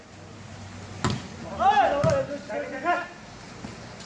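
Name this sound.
volleyball game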